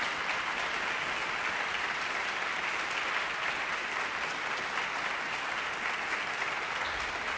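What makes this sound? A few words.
applause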